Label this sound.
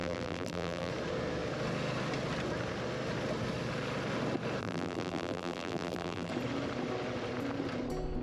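motorcycle engine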